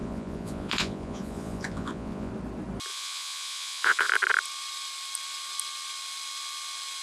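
Mostly near silence with faint room tone, broken by a single sharp computer mouse click about half a second in and a short cluster of about four quick soft clicks a little after the middle.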